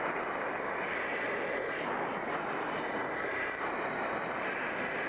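Steady rushing noise of an F-14 Tomcat's jet engines and airflow, heard in the cockpit as recorded onto the aircraft's HUD tape, with a thin steady whine above it.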